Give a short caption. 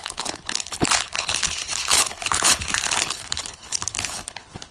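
Foil wrapper of a Panini Prizm Draft Picks football card pack crinkling and being torn open by hand.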